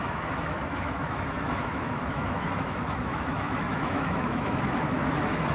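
Wacky Worm kiddie coaster train rolling along its steel track with a steady rumble that grows a little louder near the end as it approaches.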